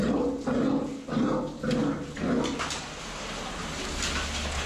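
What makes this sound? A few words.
sea lion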